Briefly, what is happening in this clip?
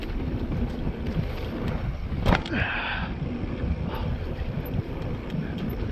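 Mountain bike rolling downhill on a dirt singletrack: steady tyre noise on the dirt with scattered rattles and clicks from the bike, getting louder as it picks up speed.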